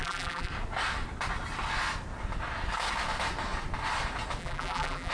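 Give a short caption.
Flat plastic lanyard strings rustling and clicking as they are woven and pulled tight by hand into a stitch.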